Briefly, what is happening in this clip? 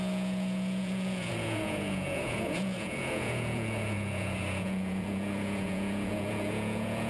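Porsche 996 GT3 Cup's flat-six engine from inside the cockpit.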